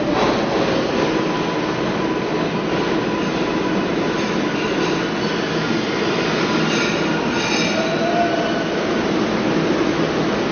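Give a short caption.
New York City subway 6 train pulling into the station and slowing to a stop.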